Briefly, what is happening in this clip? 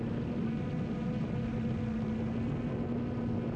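Traxxas Aton quadcopter's propellers and motors running in flight, heard from a GoPro mounted on the drone itself: a loud, steady pitched hum whose pitch wavers slightly up and down as it manoeuvres.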